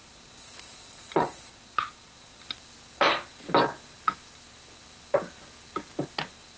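Irregular knocks and clinks of a spoon and china plate against a table, about ten over five seconds, a few ringing briefly.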